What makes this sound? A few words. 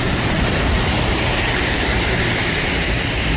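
road traffic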